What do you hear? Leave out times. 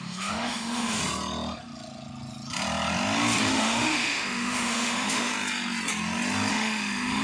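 Petrol brush cutter engine running at high speed while cutting tall grass.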